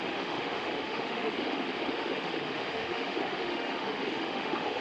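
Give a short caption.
Shallow stream running over stones, a steady babble of water.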